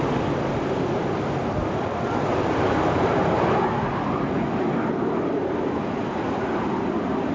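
Jet engines of a Boeing 737 airliner running as it taxis: a steady, even engine noise that swells slightly about halfway through.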